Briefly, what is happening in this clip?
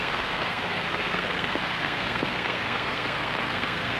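Steady hiss like falling rain, with a faint low hum underneath that fades and returns.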